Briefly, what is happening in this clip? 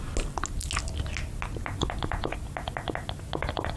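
ASMR mouth sounds made close to the microphone: a rapid, uneven run of wet clicks and smacks from the lips and tongue.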